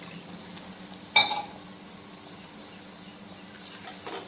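A wooden spatula stirring thin tomato-cashew gravy in a kadai. About one and a half seconds in there is a single sharp clink of a utensil against the pan, with a short ring, and near the end a softer knock.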